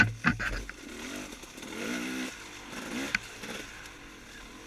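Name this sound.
dirt bike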